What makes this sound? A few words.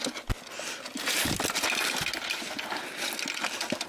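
camera handling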